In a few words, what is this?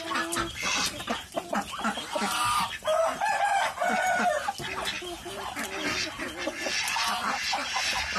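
chickens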